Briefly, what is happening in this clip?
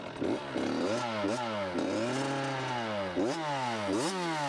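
Dirt bike engine being ridden, its revs climbing and dropping sharply over and over as the throttle is opened and rolled off.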